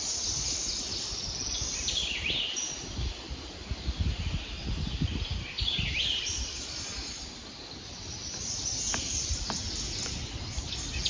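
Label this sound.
bird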